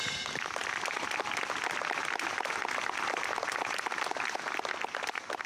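Outdoor audience applauding, a dense, steady patter of many hands clapping, after a concert band's final held chord dies away in the first half second.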